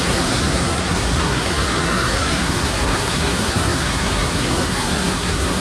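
Steady rushing noise with a churning low rumble as the open car of the 1879 Giessbach funicular runs along its track: wind over the microphone and the car's running noise.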